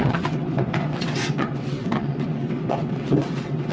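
Scattered light knocks and clatter of a broom and dustpan being handled during floor cleaning, with one louder knock about three seconds in, over a steady low hum.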